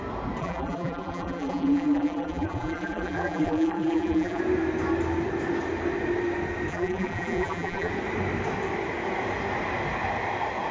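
Electric commuter train (KRL EMU) pulling away from the station: the traction motors give a slowly rising whine over the steady rumble of the wheels on the rails.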